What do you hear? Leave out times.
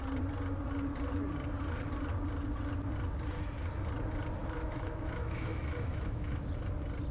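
WALLKE X3 Pro e-bike riding along pavement: heavy wind buffeting on the microphone and tyre roll, with a steady drone from the electric motor that drifts slightly in pitch.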